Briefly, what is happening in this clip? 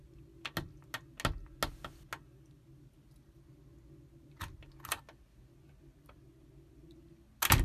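Metal door latch clicking and rattling as it is worked by hand on a wooden door.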